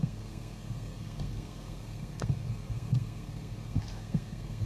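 Scattered soft clicks and light knocks: handling noise as a baby outfit on a hanger is held up and moved. A faint steady hum lies underneath.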